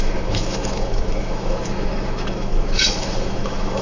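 Knife slicing a raw fish fillet away from the backbone on a plastic cutting board: soft cutting and handling noises with a sharp click about three seconds in, over a steady low hum.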